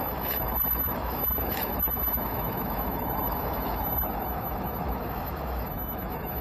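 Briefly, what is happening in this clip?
Steady outdoor traffic rumble beside a rail line.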